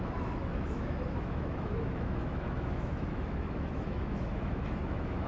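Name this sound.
traffic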